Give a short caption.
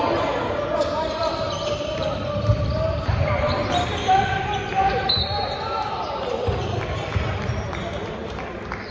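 Basketball game sound in a large gym: the ball bouncing on the hardwood court amid voices calling out.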